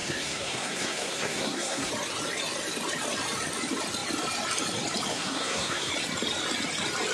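Small waterfall splashing steadily, water pouring over rocks into a shallow pool.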